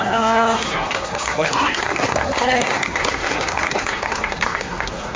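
A paddle hits a plastic pickleball, then voices call out over scattered clapping as the rally ends.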